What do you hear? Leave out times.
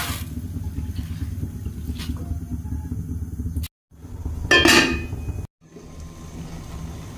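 Spinach leaves swished in water in a stainless steel bowl, with a few splashy swishes over a steady low rumble.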